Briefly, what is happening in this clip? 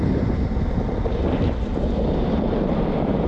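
Wind buffeting the microphone over a steady road rumble from an electric skateboard rolling on pavement, with many short sharp ticks.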